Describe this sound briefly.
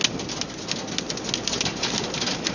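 Hail and rain drumming on a minibus's roof and windscreen, heard from inside the vehicle as a dense, continuous rattle of small impacts.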